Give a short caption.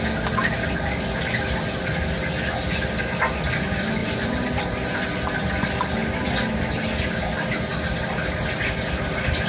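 Reef aquarium water circulating steadily: a trickling, dripping water sound with scattered small plinks over a low steady hum.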